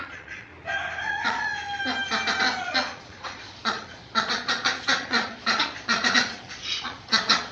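A rooster crows once, one long call of about two seconds that falls slightly in pitch. It is followed near the middle by a run of short, sharp calls from the mixed flock of chickens and ducks, a few a second.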